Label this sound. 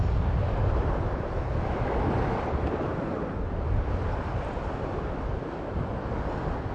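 wind and waves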